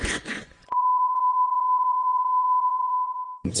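A single steady high-pitched reference tone, the kind that goes with broadcast colour bars, edited into the audio; it starts abruptly about a second in, holds one pitch for about two and a half seconds and fades out just before talk resumes.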